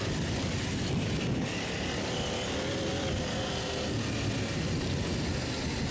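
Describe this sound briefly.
Dual-sport motorcycle engine running steadily while riding a dirt trail, heard from the rider's helmet camera under a loud, steady rush of noise.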